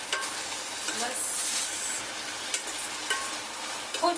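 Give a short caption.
Paneer in a thick masala gravy sizzling in a stainless steel kadai over high heat while a steel spoon stirs and scrapes the pan, with frequent light metal-on-metal clicks. The sizzle is the last of the water being cooked off so the gravy dries down.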